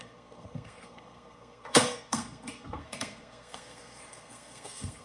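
One sharp knock about two seconds in, the loudest sound, followed by a few lighter clicks and taps over a quiet room hiss.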